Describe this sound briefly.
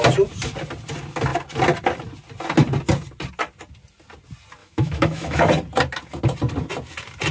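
Plastic water containers being lifted out of a campervan's kitchen pod and set down, with repeated knocks and bumps, mixed with brief stretches of a man's speech.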